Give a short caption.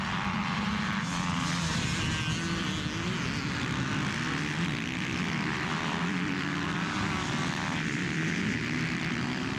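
Several motocross bikes' engines running hard as they race around the track, the pitch rising and falling with throttle and gear changes.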